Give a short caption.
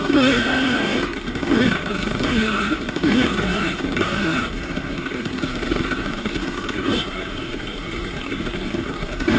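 KTM 300 EXC two-stroke enduro motorcycle engine revving in short bursts.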